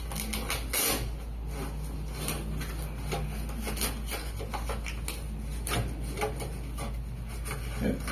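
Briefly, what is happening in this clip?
The folded Nature Compact camp stove being handled: scattered clicks and taps of its metal panels, with a stretch of rustling and three louder sharp knocks spread through.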